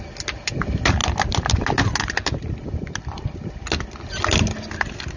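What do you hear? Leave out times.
A car tyre rolling slowly over brittle objects, crushing plastic and toys in separate runs. It starts with a long stretch of sharp cracks and crackling.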